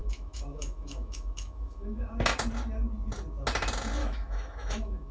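Small metal hand tools clicking and clinking against a hard surface: light, evenly spaced ticks, then a louder clink about two and a half seconds in and a short rattle about a second later.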